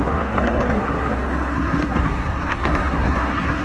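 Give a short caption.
Ride-on 7¼-inch-gauge miniature railway train running along its track, heard from an open passenger car: a steady rumble of the wheels and cars, with frequent clicks from the wheels on the rails.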